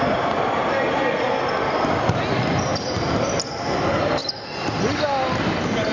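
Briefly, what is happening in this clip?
Basketballs bouncing on a hardwood gym floor, with a few sharp bounces standing out, over indistinct voices echoing around the gym hall.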